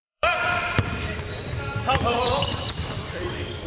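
Basketball bouncing on a hardwood gym floor, a few sharp bounces about a second apart, with players' voices in between; the sound cuts out briefly at the very start.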